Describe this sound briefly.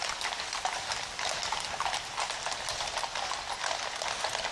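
Many horses' hooves clip-clopping in a dense, continuous patter: the team of a horse-drawn carriage arriving.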